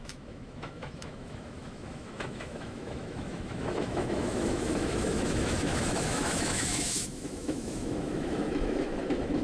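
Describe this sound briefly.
Heritage steam train passing under a bridge.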